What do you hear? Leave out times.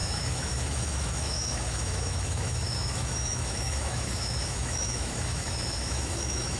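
Crickets chirping in a steady, evenly pulsing high trill, over a low steady rumble.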